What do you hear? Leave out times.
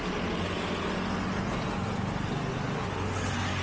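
Street traffic: a steady wash of road noise with vehicle engines passing.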